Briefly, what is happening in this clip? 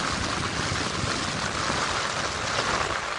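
Steady rush of a large volume of air moving through a commercial VAV box and its ductwork, loud enough to drown out other sounds.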